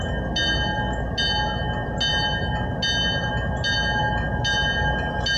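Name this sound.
crossing bell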